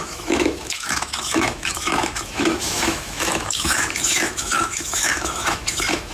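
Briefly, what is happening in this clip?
Frosted chunks of ice being bitten and chewed: a fast, dense run of sharp, brittle crunches.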